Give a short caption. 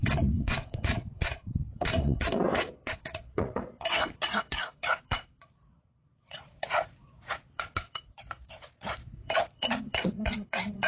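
Stone pestle knocking steadily in a granite mortar, each stroke ringing briefly, as shrimp-paste chili dip is pounded. Later a metal spoon scrapes and clinks against the stone, in quicker, denser strokes.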